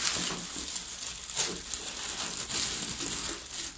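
Clear plastic wrapping crinkling and rustling as a bagged laptop carrying case is handled, in irregular crackles.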